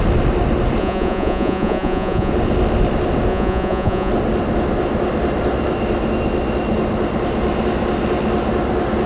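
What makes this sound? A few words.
diesel locomotive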